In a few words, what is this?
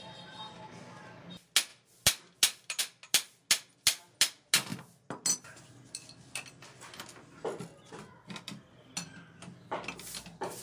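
hammer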